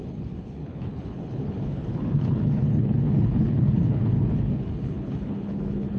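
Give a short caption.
Car cabin noise while driving on a snowy highway.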